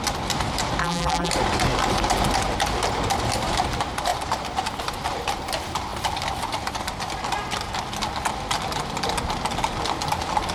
Greycoat Place - Military Horses
This is what I love about London. An impromptu recording as I was not expecting military horses being brought along Greycoat Place. For every mounted horse here were two or three unmounted horses and the traffic behind very much behaving itself!